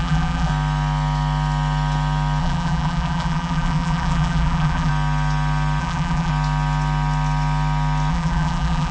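Steady electrical mains hum with a buzzing stack of overtones from a switched-on hi-fi system with no record yet playing.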